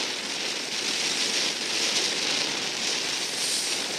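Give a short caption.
Wind buffeting the microphone over rushing, splashing water on the open sea, a steady noise broken by many short crackles of spray.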